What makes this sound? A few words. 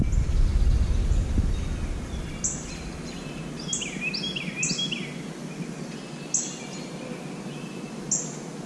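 bird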